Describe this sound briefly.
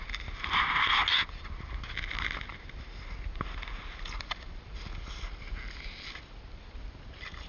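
Snow crunching and scraping in irregular scuffs.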